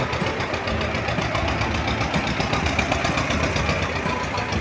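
1980 T-25 tractor's two-cylinder air-cooled diesel engine running steadily at an even level.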